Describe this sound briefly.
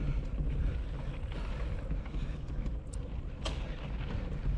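Wind buffeting an action camera's microphone while a mountain bike is ridden along a trail, with a few sharp clicks and knocks from the bike.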